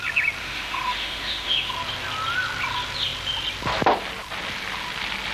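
Rainforest ambience: animal calls in short chirps, whistling glides and a repeated short note, over a steady background hiss, with one sharp knock about four seconds in.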